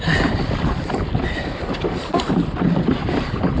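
Wind buffeting the microphone over choppy ocean water slapping against a fishing kayak, with a few faint scattered clicks.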